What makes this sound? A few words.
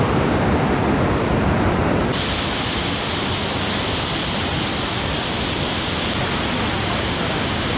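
river rapids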